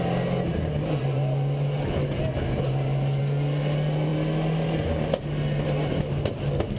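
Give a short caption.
Rally car engine at high revs, heard from inside the cabin. Its pitch climbs and falls with the throttle and gears.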